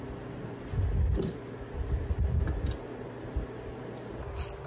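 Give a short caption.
Handling noises of tools and parts on a wooden workbench, low knocks and a couple of clicks.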